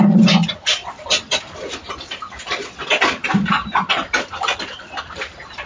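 Pigs in a pen grunting, a loud low grunt about a quarter second in and another about three and a half seconds in, over a steady scatter of short clicks and knocks.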